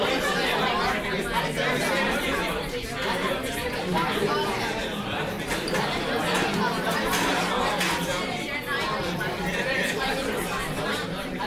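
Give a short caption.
Many people talking at once in pairs and small groups: a room full of overlapping conversations, with no single voice standing out.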